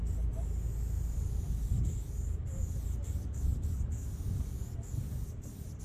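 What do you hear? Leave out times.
Aerosol spray-paint can hissing as paint is sprayed, the hiss broken by many brief pauses, over a steady low rumble.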